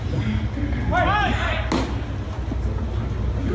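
A baseball smacks into a leather glove on a catcher's throw down to second base: one sharp pop about one and a half seconds in. Just before it comes a short shout that rises and falls in pitch, over general chatter from the field and stands.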